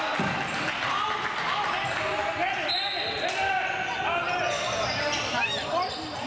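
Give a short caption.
Sounds of indoor handball play in an echoing sports hall: the ball bouncing on the court floor, shoes squeaking in many short high chirps, and players calling out.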